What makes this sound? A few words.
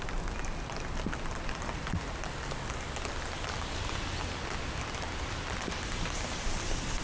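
rain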